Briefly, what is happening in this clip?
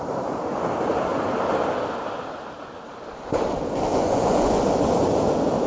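Atlantic surf breaking and washing up the beach, swelling and fading in surges.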